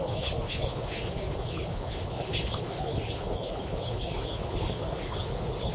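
Field crickets trilling, in short bursts of rapid pulses repeated every second or so, over a steady high-pitched insect drone and a low rumble.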